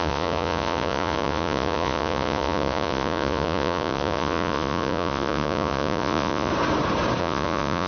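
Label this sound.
machinery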